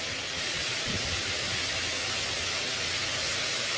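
Steady background hiss with a low rumble underneath, like a running fan or machinery, with a brief low knock about a second in.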